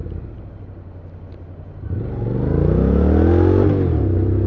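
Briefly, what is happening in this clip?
Honda NC750X's 745 cc parallel-twin engine through its stock exhaust, heard from the rider's seat while riding, its pitch rising and falling as the throttle is opened and eased off.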